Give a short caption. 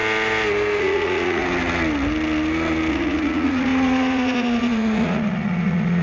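Racing motorcycle engine at high revs, heard from the bike itself, with brief dips in pitch at gear changes.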